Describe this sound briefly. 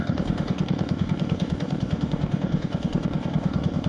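Two-wheel walking tractor's single-cylinder diesel engine running steadily with a rapid, even beat while the tractor is driven slowly into place.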